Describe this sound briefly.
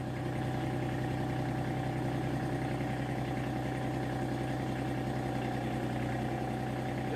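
Massey Ferguson GC1723E sub-compact tractor's three-cylinder diesel engine running steadily while the front loader is worked to release the bucket from its quick-attach.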